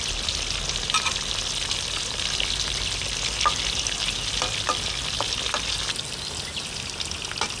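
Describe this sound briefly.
Breaded pork cutlets deep-frying in hot oil in a metal wok: a steady sizzle.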